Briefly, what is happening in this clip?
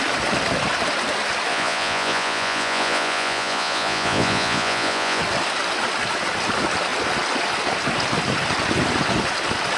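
Steady rushing water, like a stream.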